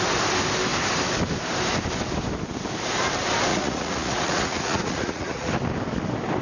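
Wind buffeting the microphone over the steady rush of white water churned up along a moving ferry's hull.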